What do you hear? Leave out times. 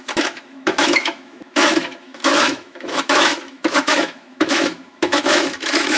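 Red cabbage being shredded on a plastic mandoline slicer.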